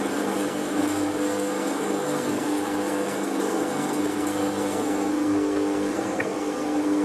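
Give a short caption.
Bandsaw running and cutting through a wooden cricket bat handle: a steady motor hum with the hiss of the blade in the wood.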